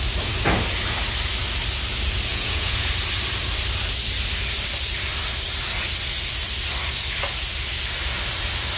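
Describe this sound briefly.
Gravity-feed air spray gun hissing steadily as it sprays paint, over a steady low rumble.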